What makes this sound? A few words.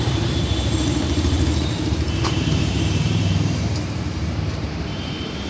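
traffic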